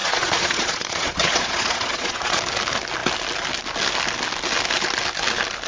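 Plastic packaging being handled, a steady crinkling and rustling with several sharp crackles. These are the plastic bags of diamond-painting drills being pulled out of the kit box.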